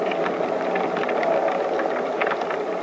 Grybeliai, Lithuania, tiny tiny ice
contact microphones on the list of very tiny ice...in the begining you can hear a plane flying above...